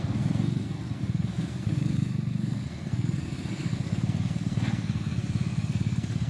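Small motorcycle engines running at low revs close by, a steady, fast, even putter.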